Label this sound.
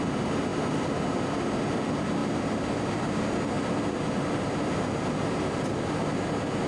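subway train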